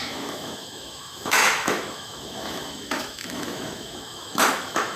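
Four-wheel ab roller rolling back and forth across a laminate floor, with two sharp clacks, one about one and a half seconds in and one near the end, and a few lighter knocks.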